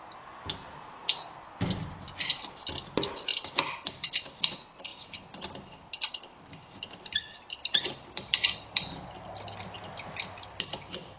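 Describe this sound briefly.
Ratcheting hand driver clicking in short runs as a bolt on an aluminium boom clamp bracket is turned and tightened.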